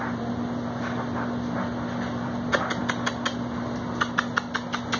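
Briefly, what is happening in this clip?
Steady low electric hum.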